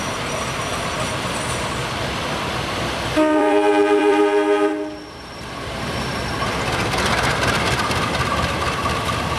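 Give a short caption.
CC 201 diesel-electric locomotive (GE U18C type) running past with a train of freight wagons.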